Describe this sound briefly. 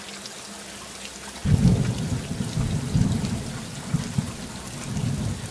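Heavy rain falling steadily in a downpour.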